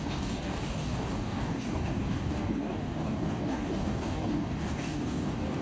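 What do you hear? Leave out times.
Freight cars (covered hoppers and tank cars) rolling past at a grade crossing, steel wheels clacking steadily over the rail joints and crossing with a continuous rumble.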